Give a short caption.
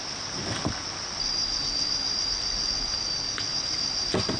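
Insects chirring steadily at a high pitch.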